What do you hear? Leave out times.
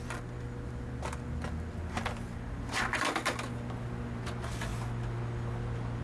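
Skateboard on concrete.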